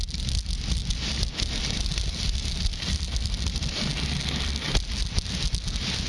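Wind buffeting the microphone of a camera moving at skiing speed, over the steady hiss and scrape of skis running on groomed snow, with irregular short scrapes throughout.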